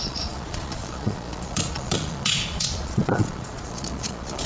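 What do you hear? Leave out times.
Hammer cracking almond shells on a brick.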